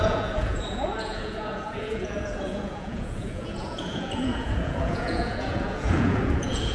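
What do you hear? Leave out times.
Handball being bounced and passed on a wooden sports-hall floor during play, with players' voices calling out and a few short high squeaks, all echoing in the large hall.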